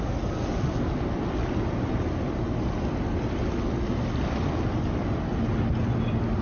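Steady low rumble of a ship's engine and moving water, with wind buffeting the microphone.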